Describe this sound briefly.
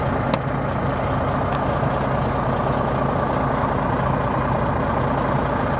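Volvo FH16's 16-litre straight-six diesel idling steadily, heard from inside the cab.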